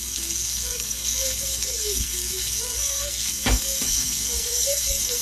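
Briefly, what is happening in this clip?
Asparagus and green onions sizzling steadily on an electric tabletop grill plate.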